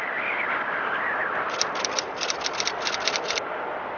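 A fast, even run of sharp clicks, about eight to ten a second for roughly two seconds, over a steady rushing wind-like noise.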